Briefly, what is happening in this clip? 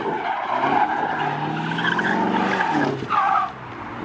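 V8 car engine revving hard, its pitch rising and falling, with tyres squealing and skidding on the asphalt during burnouts or donuts. There are two long stretches of hard revving.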